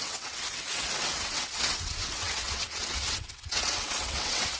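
Tissue paper rustling and crinkling as hands fold it around a small item to wrap it, with a brief pause about three and a half seconds in.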